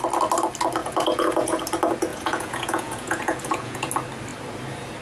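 Thick fishball sauce poured from a pan into a glass, with a quick run of wet splashes and splats that stops about four seconds in.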